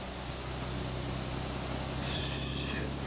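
Steady rumble and low hum of a moving freight truck, heard from inside the closed cargo trailer, with a brief hiss about two seconds in.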